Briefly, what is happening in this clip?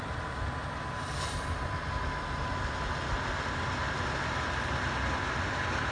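Steady low rumble and whir with a faint steady high tone, from an electric fireplace's heater fan running; there is no crackle of burning wood.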